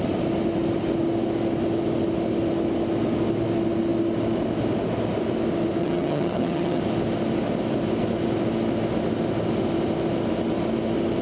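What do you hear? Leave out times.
Concrete mixer truck's diesel engine held at high revs at a steady pitch, powering the drum as it discharges concrete.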